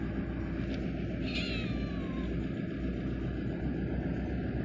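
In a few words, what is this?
cat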